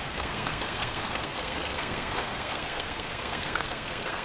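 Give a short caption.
Steady rain falling on trees and a leaf-covered forest floor, with many separate drops ticking sharply close by.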